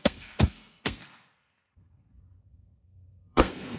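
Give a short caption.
Rapid semi-automatic fire from a short-barreled AR-15 with a 7.5-inch 5.56 piston upper.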